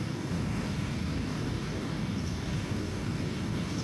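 Outdoor ambience: a steady low rumble with a few faint, brief high bird chirps.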